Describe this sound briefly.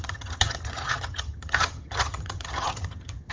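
A plastic 3x3 Rubik's Cube being turned quickly by hand, its layers clicking and clacking in rapid, irregular runs as it is scrambled.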